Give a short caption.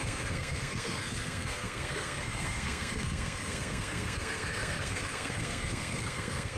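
Electric angle grinder fitted with a sanding drum, running with a steady high whine as it sands a wooden workpiece turning on a lathe, the abrasive hiss of sanding mixed in.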